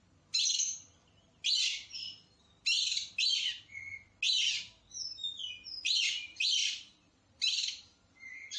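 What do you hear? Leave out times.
Oriental magpie-robin (kacer) singing loudly.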